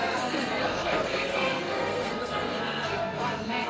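Background chatter of restaurant diners: many overlapping voices blurring together at a steady level, with no single voice standing out.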